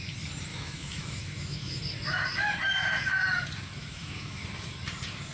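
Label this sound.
bird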